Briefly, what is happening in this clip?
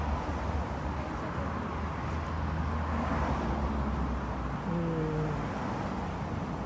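Steady city street traffic noise.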